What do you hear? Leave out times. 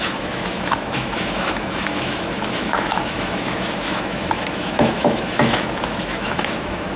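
Over-ear headphones being handled and turned over in the hands: scattered light clicks and knocks of plastic and metal parts.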